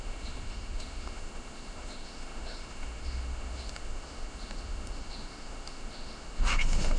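A small bird's short, high chirps repeating about two or three times a second, faint. Near the end, boots begin crunching through dry brush and patches of snow.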